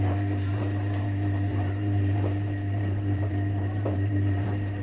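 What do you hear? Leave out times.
Sangiorgio S5510I front-loading washing machine's drum motor running with a steady hum, turning a load of sheets in soapy wash water with light sloshing and ticks.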